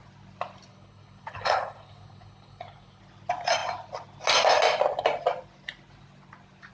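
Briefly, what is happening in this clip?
Steel spoon scraping and clinking against a plastic plate and a small metal bowl while chopped onion is scooped into the eggs. Scattered taps.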